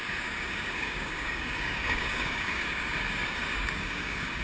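Whitewater rapids rushing and churning steadily around an inflatable raft, an even wash of river noise with no breaks.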